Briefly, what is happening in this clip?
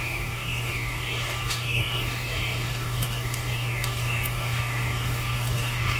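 A chorus of many songbirds chirping and singing together without pause, over a steady low hum.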